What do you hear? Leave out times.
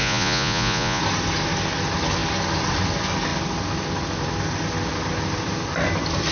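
Pot of water with rice at a rolling boil, bubbling steadily.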